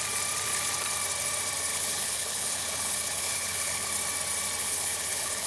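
A Jeep Liberty's 3.7-litre V6 idling steadily with a freshly replaced PCV valve, with a faint steady whine above the engine note.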